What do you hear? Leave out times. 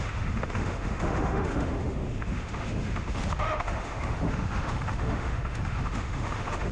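Wind buffeting the microphone of a mountain bike's on-board camera, mixed with the rattle of tyres and bike over a rough dirt downhill trail at speed.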